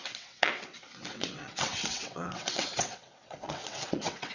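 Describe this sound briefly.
A cardboard product box handled close to the microphone: a string of irregular knocks, taps and scrapes as it is turned over in the hands.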